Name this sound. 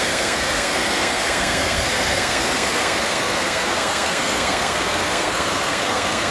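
river rapids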